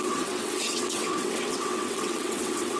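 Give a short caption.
Chicken masala broth boiling steadily in an open pressure cooker, bubbling.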